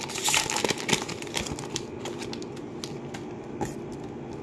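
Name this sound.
foil wrapper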